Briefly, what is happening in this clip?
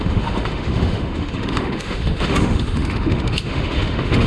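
Wind buffeting the microphone and tyre rumble from a mountain bike riding down a dirt trail, swelling and easing with speed, with a few sharp clicks and rattles.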